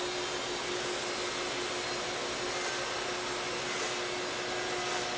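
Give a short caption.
Shop machinery running steadily.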